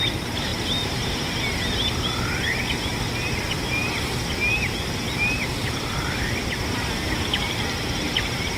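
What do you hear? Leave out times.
Wild birds calling.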